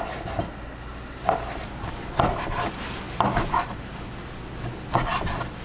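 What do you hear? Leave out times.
Food being stirred and worked by hand in a bowl, with irregular knocks and clinks, over a steady sizzling hiss of frying oil.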